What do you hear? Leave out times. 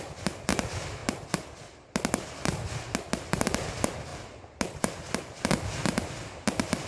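Kerala temple-festival fireworks (vedikettu).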